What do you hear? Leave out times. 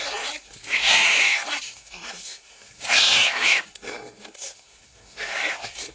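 Two cats caterwauling at each other in a standoff: a string of long, wavering yowls that rise and fall in pitch, with short gaps between them.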